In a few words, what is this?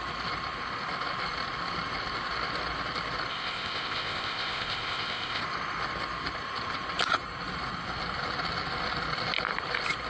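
motorcycle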